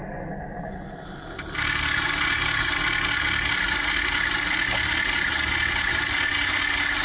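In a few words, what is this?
RC truck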